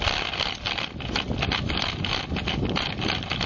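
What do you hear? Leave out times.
Rattling, buzzing vibration of a handlebar-mounted camera, shaken through the mount as the dog scooter rolls along a concrete sidewalk. Rapid irregular clicks run through it.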